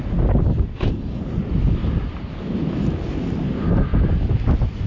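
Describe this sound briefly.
Wind buffeting the microphone in a steady low rumble, with scattered short knocks and rustles from gear being handled.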